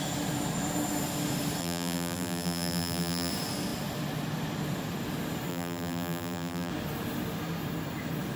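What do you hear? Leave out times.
Container freight train's loaded flat wagons rolling steadily past, a continuous low rumble of wheels on rail. Thin high squeals from the wheels come and go several times.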